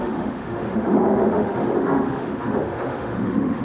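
Microphone handling noise: a headset microphone being rubbed and knocked as it is fitted on the wearer's head, giving an uneven muffled rumble and rustling with a few bumps, loudest from about a second in.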